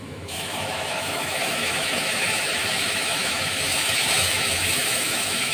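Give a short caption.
Wet spice paste (garlic, ginger, onion, cumin, garam masala and red chilli mixed with water) hitting hot oil and fried onions in a pot, sizzling.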